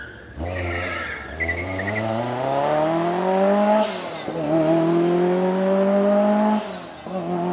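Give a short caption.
Lancia Rally 037's supercharged four-cylinder engine revving hard, its pitch climbing and dropping again and again as the driver accelerates and lifts.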